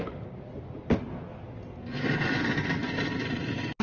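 Two knocks at the commercial countertop blender, then about two seconds in the blender starts and runs loud and steady, crushing ice with milk and cream base for a frappuccino.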